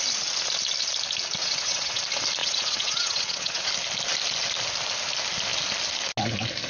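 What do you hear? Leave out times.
Fish frying in hot oil in an aluminium kadai.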